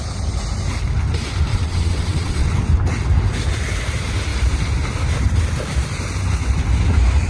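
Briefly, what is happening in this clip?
Aluminium foil crinkling and rustling as it is lifted and folded by hand, with sharp crackles over a steady low rumble.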